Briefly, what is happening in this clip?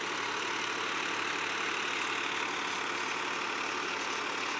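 Swaraj 963 FE tractor's diesel engine running steadily under load as it pulls a PTO-driven Landforce super seeder through a field, the seeder's rotor working the soil.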